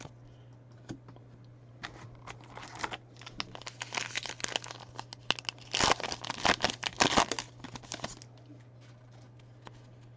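A trading-card pack wrapper being torn open and crinkled by hand, in bursts of crackling that are loudest about five and a half to seven and a half seconds in.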